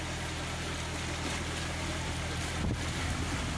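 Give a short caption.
Narrowboat's inboard diesel engine running at low revs with a steady low throb.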